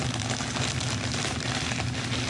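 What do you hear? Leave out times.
A plastic poly mailer and the plastic-bagged kits inside crinkling and rustling as they are torn open and handled.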